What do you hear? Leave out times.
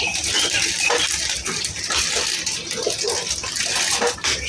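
Mixed flock of plum-headed and slaty-headed parakeets, red junglefowl and oriental turtle doves feeding on the ground.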